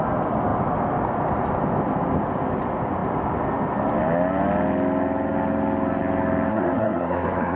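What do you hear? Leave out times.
Paramotor engine running, its pitch gliding up and down as the aircraft flies past.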